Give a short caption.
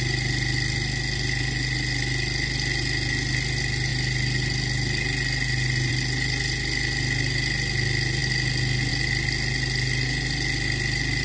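Small Stirling engine generator running with a steady, even hum and a high whine.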